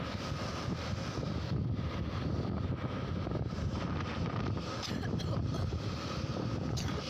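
Loud wind rushing over the microphone, mixed with road and engine noise, while riding along behind a bus.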